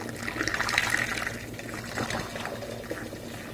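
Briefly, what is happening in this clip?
Hot wort poured through a plastic funnel into a glass carboy of cold water.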